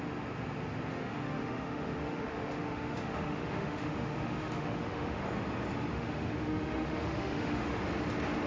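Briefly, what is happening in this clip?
MTR M-Train at a station platform.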